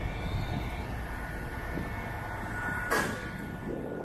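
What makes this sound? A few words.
street traffic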